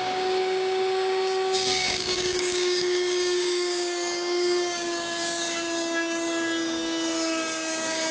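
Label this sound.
router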